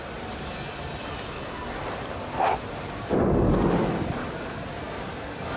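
Bowling ball striking the rack of pins: one sudden crash of pins scattering just before two-thirds of the way through, fading over about a second, with a sharp click just before it. The shot is a strike.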